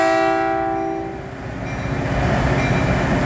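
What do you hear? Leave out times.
Caltrain EMD F40PH diesel locomotive running steadily as it rolls in.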